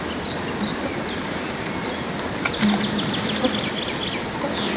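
Swarm of midges and flies buzzing around the microphone, a low hum that comes and goes, while small birds chirp with a quick trill in the middle. A few sharp clicks.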